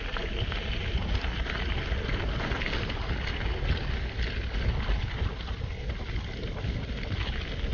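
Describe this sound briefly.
Wind buffeting the microphone of a moving camera, with a rough low rumble of travel over a gravel road.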